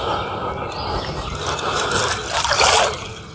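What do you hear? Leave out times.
Water splashing and sloshing in two faint spells, with a short lull in between, as a hooked largemouth bass thrashes at the surface beside a kayak.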